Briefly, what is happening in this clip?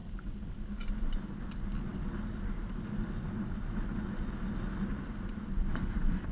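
Steady low hum of a fishing boat's motor running, with a few light clicks from fishing tackle being handled.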